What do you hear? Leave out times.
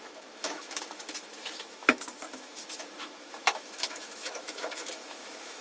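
A polycarbonate windscreen being handled and fitted against the metal canopy frame of a microlight: scattered small clicks and taps, with a few brief scraping rustles.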